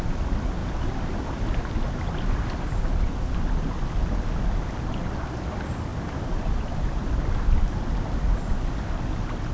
Soundscapes > Nature
A small stream flows through Tenorio National Park in Costa Rica. The water bubbles pleasantly, and the wind blows through the trees. Recorded with an Olympus LS-14.